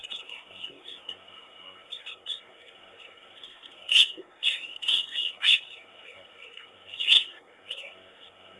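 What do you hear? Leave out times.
Birds chirping and calling in short, scattered notes, with sharp clicks here and there and a faint steady hum.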